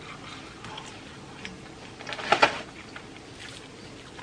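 Close-miked eating sounds: quiet chewing and handling of fried food and chips in cheese sauce, with one short, louder sound about two and a half seconds in.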